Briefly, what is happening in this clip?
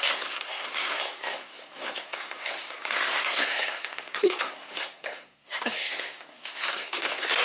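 Brown paper bag crinkling and rustling in irregular bursts, broken by a few short pauses, as a cat wrestles with it and crawls inside it.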